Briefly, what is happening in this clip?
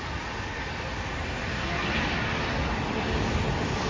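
Boeing 757-200 twin jet engines at takeoff power as the airliner accelerates down the runway.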